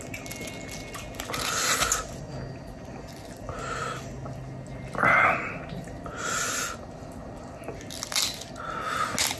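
Close-miked eating sounds: chewing, and soft handling of food being pulled apart by hand. A few soft breathy sounds come a couple of seconds apart, with a louder sharp sound about five and a half seconds in.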